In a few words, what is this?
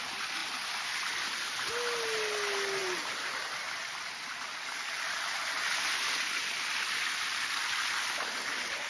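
waterfall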